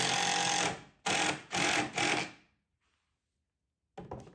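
A DeWalt 20V cordless drill and a DeWalt 20V impact driver running together, each driving a screw into wood: a loud motor whine mixed with the rapid rattle of the impact driver's hammering, for about a second and a half. Then three short bursts of running between about one and a half and two and a half seconds in.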